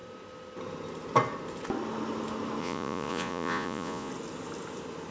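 A saucepan of sauce simmering on an induction hob with a steady hiss, and a single sharp clack about a second in as peeled taro is handled with metal tongs at the pot.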